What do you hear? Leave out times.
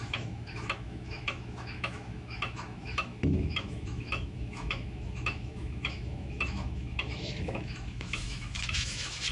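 President chime wall clock's mechanical movement ticking steadily.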